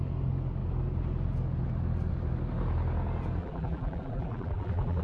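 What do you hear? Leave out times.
Steady low engine hum with road noise from a motor vehicle moving along a city street, with a few faint clicks.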